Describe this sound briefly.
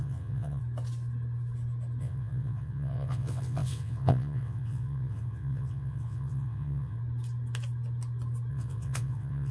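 Soft rustling and light ticks of fingers folding and pressing a small paper envelope, over a steady low hum.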